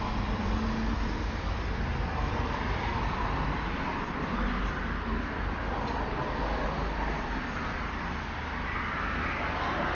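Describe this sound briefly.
Road traffic at a city intersection: cars running past steadily.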